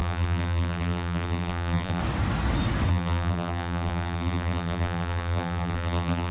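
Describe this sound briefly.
Gas fire pit burning, its flames making a steady low rumble.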